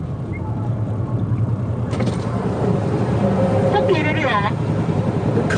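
Motorcycle engine idling while stopped, a steady low rumble that grows a little louder after about two seconds, with a short stretch of speech about four seconds in.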